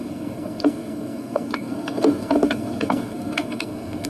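Light clicks and taps of hands handling a model glider's fibreglass fuselage and plastic canopy: a dozen or so irregular knocks, the sharpest about two seconds in.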